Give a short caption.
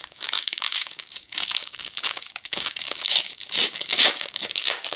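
Foil trading-card pack crinkling and tearing as it is ripped open by hand, in a run of irregular crackles.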